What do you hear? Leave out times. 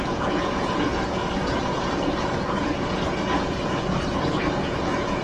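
Water running and splashing steadily in an aquarium sump, with a faint steady hum underneath.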